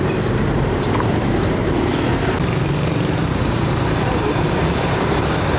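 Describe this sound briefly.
Steady low rumble of street traffic.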